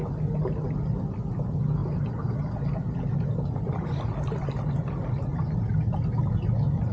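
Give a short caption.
Water running through a concrete drain culvert in a canal: a steady low rush with faint scattered splashes.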